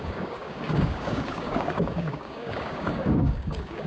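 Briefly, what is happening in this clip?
Rushing, splashing river water around a small paddled boat in choppy water, with a few louder knocks and splashes along the way, and wind buffeting the microphone.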